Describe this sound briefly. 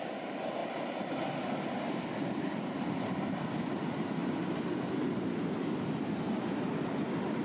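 Large ocean waves breaking and washing onto the shore.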